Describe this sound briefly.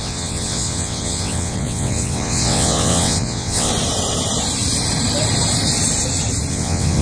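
Hand-held gas torch flame hissing steadily as it heats a steel gear to red heat.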